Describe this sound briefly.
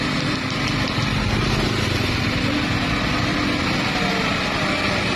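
Diesel engine of a loaded Hino 500 truck running steadily under load as it crawls through deep mud.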